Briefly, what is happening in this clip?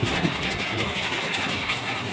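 Swaraj 735 FE tractor's diesel engine running and driving a front-mounted BCS reaper binder, whose cutting and binding mechanism clatters steadily during a test run.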